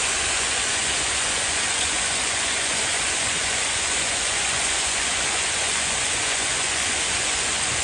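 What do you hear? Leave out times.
Steady rush of running water: an even hiss that holds throughout without breaks.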